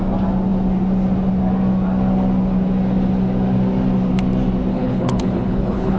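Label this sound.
hum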